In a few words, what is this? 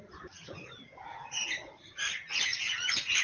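myna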